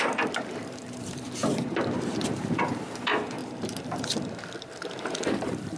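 Fishing boat at sea: a low steady hum from the boat with water sloshing against the hull, and short sharp knocks and slaps scattered through it, the loudest about three seconds in.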